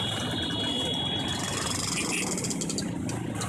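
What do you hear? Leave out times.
Many scooters and motorcycles, mostly Vespas, running together as a group rides off slowly, engines idling and revving up and down over one another.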